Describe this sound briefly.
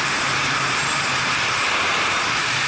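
Motorcycle ride heard from a helmet camera: steady wind rush over the low drone of a BMW F700GS's parallel-twin engine.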